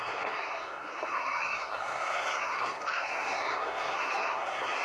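A caged flock of young laying hens clucking and chattering steadily, with a few sharp clicks among it.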